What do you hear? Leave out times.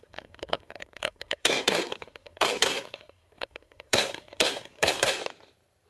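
Semi-automatic pistol firing rapid shots during a practical-shooting stage, mostly in quick pairs, with brief pauses between strings.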